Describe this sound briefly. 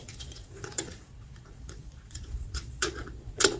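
Socket ratchet clicking in rapid runs as a locking lug nut is hand-tightened onto a wheel stud.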